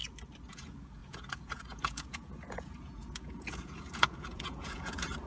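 Fast-food packaging crinkling and rustling as it is handled, with scattered clicks and crackles and one sharp tick about four seconds in, over a steady low hum.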